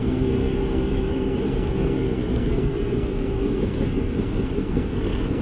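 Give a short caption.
Dirt bike engine riding under load, heard close up from the bike.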